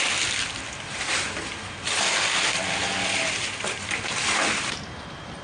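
Dry fallen leaves crackling and rustling as they are scooped up by hand, in three separate handfuls.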